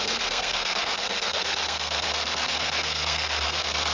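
Spirit box radio scanner putting out loud, steady static hiss, with a low hum underneath.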